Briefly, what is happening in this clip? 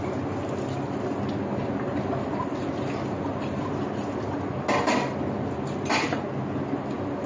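Kitchen tap running steadily into a sink while dishes are washed.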